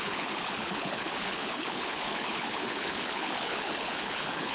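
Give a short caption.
Small snowmelt creek rushing steadily over rocks and branches.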